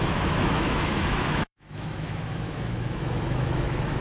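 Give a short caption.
Motorbike ride: the engine running with steady road noise.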